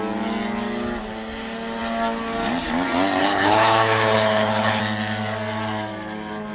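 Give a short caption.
Engines and propellers of two giant-scale Extra 330SC radio-control aerobatic planes flying overhead, their pitch rising and falling again and again as they throttle up and down through manoeuvres and passes.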